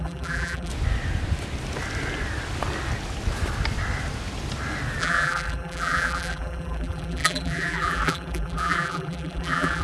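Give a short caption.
Crows cawing repeatedly, with a few sharp cracks and pops from the wood fire under the spit-roasting chickens.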